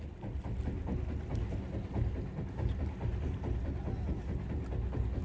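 A fishing boat's engine running, a low rumble with a quick pulsing beat.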